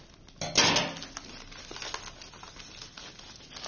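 White plastic mailer bag crinkling as it is handled and opened, with a loud rustle about a second in and softer crinkling after.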